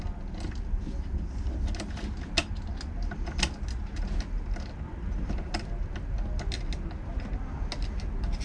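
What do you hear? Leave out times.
Small scattered metallic clicks and rattles as a 240-volt receptacle and its wires are handled and a screwdriver works the terminal screws, over a steady low hum.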